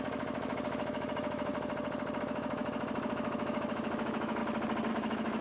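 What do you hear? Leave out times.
Air-cooled single-cylinder two-stroke Sachs diesel engine of a Holder A12 tractor running steadily while the tractor pulls a cultivator through soil.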